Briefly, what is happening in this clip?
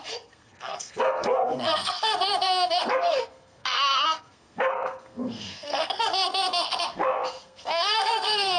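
A baby laughing hard in repeated bursts, with a dog barking among the laughs.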